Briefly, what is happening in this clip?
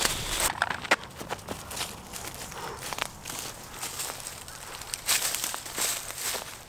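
Footsteps crunching and rustling through dry leaf litter and twigs, irregular and uneven.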